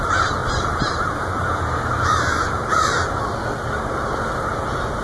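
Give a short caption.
A flock of crows cawing as they fly in overhead.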